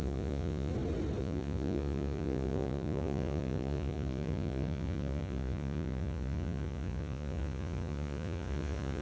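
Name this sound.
car wash dryer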